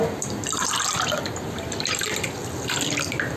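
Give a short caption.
Spiced buttermilk being poured from a steel pot into glass tumblers: a liquid stream splashing and filling the glasses in several pours.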